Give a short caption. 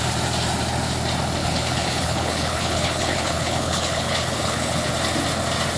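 Ford tractor's engine running steadily while driving a PTO-powered corn sheller that is shelling corn, the engine's low drone mixed with the sheller's constant noisy rush of cobs and chaff.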